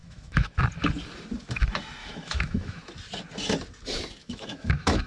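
Irregular knocks, clicks and clatter as the old air-bed pump and its clear plastic hoses and wires are pulled loose from the bed platform.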